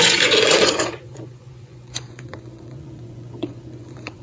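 Die-cast Mater toy tow truck pushed by hand across a wooden desk, its small wheels rolling noisily for about a second, followed by a few faint ticks and clicks over a low steady hum.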